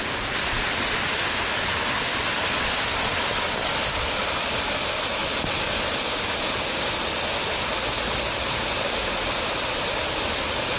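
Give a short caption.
Steady rush of a swollen, muddy stream running high, with a few sharp clicks and a couple of low bumps.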